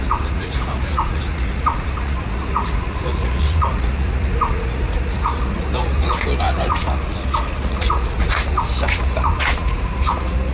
BiHu Park, Taipei City - Sitting on a park bench high
Sitting on a park bench high, Frogs sound, Aircraft flying through